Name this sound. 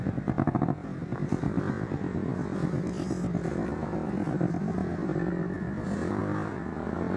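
dirt bike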